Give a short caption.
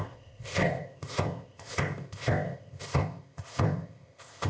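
Kitchen knife chopping an onion on a wooden cutting board.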